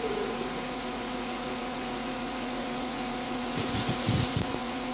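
Steady electrical mains hum through the microphone and sound system, with a few soft thumps and one sharp click shortly before the end.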